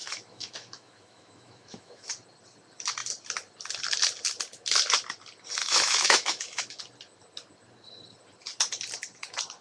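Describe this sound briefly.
Foil trading-card pack wrappers crinkling and tearing as packs are ripped open by hand, in short irregular bursts with a few quiet stretches between.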